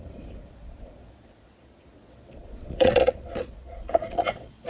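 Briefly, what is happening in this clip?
Hands handling a crocheted yarn flower and a yarn-wrapped wire stem: soft rubbing and rustling of yarn.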